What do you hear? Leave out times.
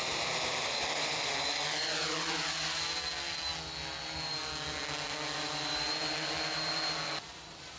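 Hexacopter's six electric motors and propellers buzzing, with a steady high whine, as it lifts off and climbs away.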